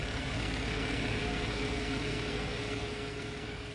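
A steady low rumbling hum with a single held mid-pitched tone running through it, like an idling motor.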